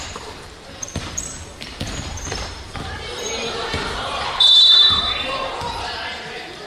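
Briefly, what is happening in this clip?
Basketball bouncing on a gym floor.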